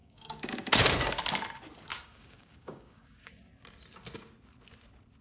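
A sudden loud crash and thud, as of something falling and breaking, about half a second in. A few lighter knocks and small clatters follow.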